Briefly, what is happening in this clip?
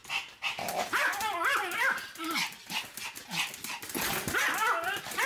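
A Pomeranian barking in quick succession without a break, high-pitched yapping barks while it spins in fast circles.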